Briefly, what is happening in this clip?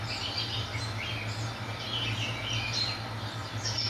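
Birds chirping from a backyard bird-feeder video, heard through a television's speakers: many short, high chirps, over a steady low hum.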